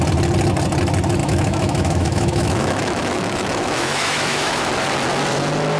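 Fox-body Mustang drag car's engine rumbling loud and rough at the starting line, then launching hard about three and a half seconds in with a burst of hiss; its sound then thins to a steadier, more distant engine note as it runs down the strip.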